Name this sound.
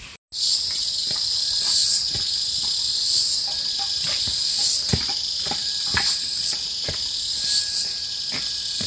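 insects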